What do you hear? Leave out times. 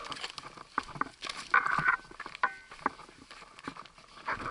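Footsteps crunching and scuffing on a rocky, gravelly trail, uneven steps with small stones clattering underfoot, close to the microphone.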